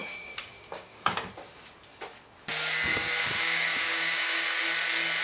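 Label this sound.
rasp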